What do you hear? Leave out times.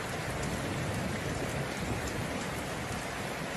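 Heavy rain falling steadily.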